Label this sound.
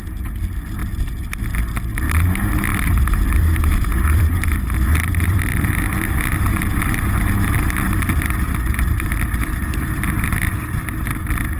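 UTV engine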